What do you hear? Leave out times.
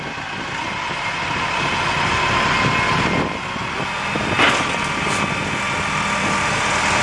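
Heavy machine engine running steadily and growing louder.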